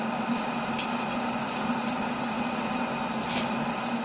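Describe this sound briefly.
Egg cooking in a pot with a steady sizzling hiss over a constant mechanical hum.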